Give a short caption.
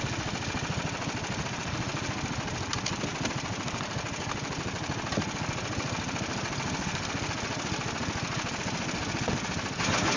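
Small single-cylinder boat engine running steadily, driving an outrigger fishing boat.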